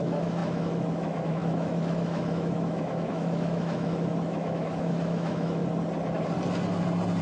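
Motorboat engine running steadily across the water, dropping slightly in pitch near the end.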